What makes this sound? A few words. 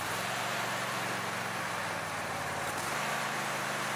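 lawn mower engine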